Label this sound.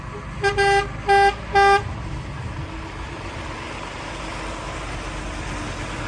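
truck horn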